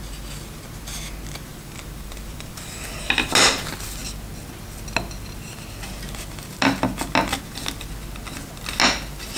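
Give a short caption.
Wooden frame strips knocking and clacking against each other and the workbench as they are handled and fitted: about a dozen sharp, irregular knocks.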